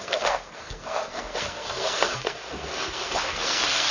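Large diamond painting canvas and its glossy cover paper rustling and crackling as hands roll and smooth it, with a longer sliding rub about three and a half seconds in.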